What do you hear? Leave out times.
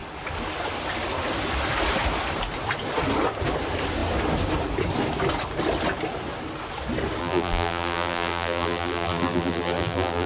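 Seawater surging and churning in a narrow crevice between coral rocks.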